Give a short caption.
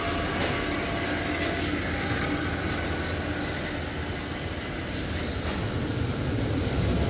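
Toilet-paper and kitchen-towel converting line running: a steady machine rumble.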